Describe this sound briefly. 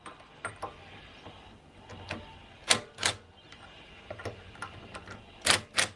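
Cordless drill with a socket on an extension running lug nuts onto an alloy wheel: a series of sharp, irregular metal clicks and knocks.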